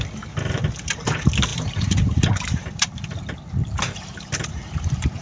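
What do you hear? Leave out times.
Sea water lapping and splashing against the hull of a small outrigger boat, with wind rumbling on the microphone and scattered knocks and clicks from the boat and the fishing line being handled.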